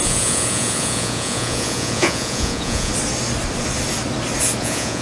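Steady hum and hiss of steam pressing gear as a gravity-feed steam iron is worked over suit trousers, with a brief sharper hiss of steam at the start and again near the end, and a soft knock about two seconds in.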